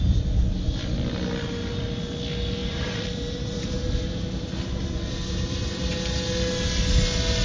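Radio-controlled F3C aerobatic model helicopter flying: a steady whine that drifts slightly in pitch, over a heavy low rumble.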